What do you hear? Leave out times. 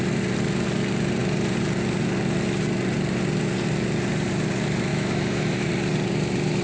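Small engine running steadily at a constant speed, with an even, unbroken drone.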